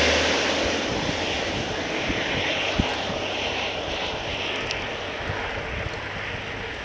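Heavy diesel tipper truck passing close by, its engine rumble and road noise loudest at first and fading steadily as it moves away, over a continuing hiss of road and wind.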